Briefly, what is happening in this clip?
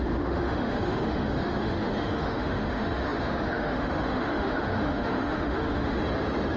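Freight train cars rolling past at speed: a steady rumble and rattle of steel wheels on the rails.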